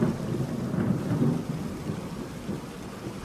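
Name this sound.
thunderstorm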